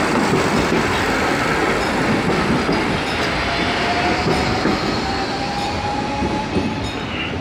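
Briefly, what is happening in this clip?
CAF-UTA 3700 electric light-rail train passing close by and running away: wheels clattering over rail joints and the crossing, with a thin whine rising slowly in pitch. The sound fades steadily as the train draws into the distance.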